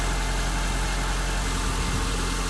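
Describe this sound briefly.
A 2005 Honda Civic's 1.7-litre four-cylinder engine idling steadily, warming up so the thermostat opens and air is bled out of the freshly refilled cooling system.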